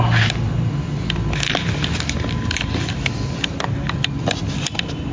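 A string of small, irregular clicks and taps from hands working the camera and telescope, over a steady low background hum.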